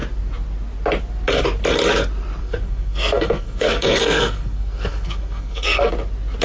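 Stainless steel bowl scraping and clattering on a wooden floor as a cat pushes it with its paw, in about ten short, irregular bursts.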